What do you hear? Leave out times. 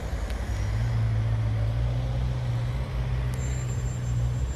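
Ferrari 488 Spider's twin-turbo V8 running at low revs in slow traffic, its note stepping up and down as it rolls along.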